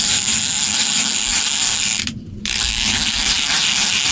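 Fishing reel's drag buzzing steadily as a hooked fish pulls line off, the sign of a fish taking the bait and running; the angler reckons it is a tope. The buzz stops for a moment about halfway through, then starts again.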